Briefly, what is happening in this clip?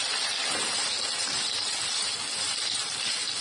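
Tomato gravy and oil sizzling in a frying pan as cashew-onion paste is poured in and stirred.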